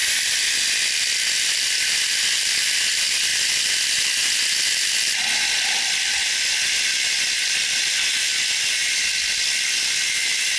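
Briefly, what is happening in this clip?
Angle grinder running with an abrasive disc while a steel coil spring is held against it to clean it. It makes a loud, steady hiss that starts suddenly.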